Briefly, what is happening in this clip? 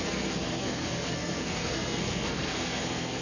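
Milltronics HMC70 horizontal machining center face milling with a 6-inch face mill, 0.187 in deep at 315 rpm and a 26 in/min feed: a loud, steady cutting noise over the spindle's hum.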